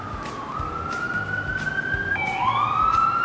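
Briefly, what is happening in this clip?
Emergency vehicle siren wailing.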